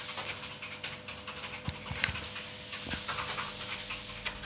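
Innokin T18 pen-style e-cigarette being drawn on in one long inhale: faint crackling of the coil firing, with many small irregular clicks over the soft rush of air.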